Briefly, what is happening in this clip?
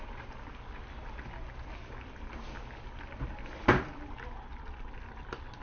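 Instant ramyeon noodles and broth boiling in a small stainless steel pot, a steady bubbling hiss. A few sharp clinks of a metal utensil against the pot cut through it.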